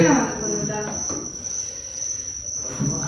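A steady, high-pitched, cricket-like trill holds one pitch throughout. A man says a word at the start, and faint knocks of movement come near the end.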